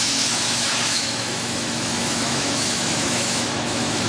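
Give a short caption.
Jets of silicone-and-water coolant spraying onto a machine tool as it cuts metal.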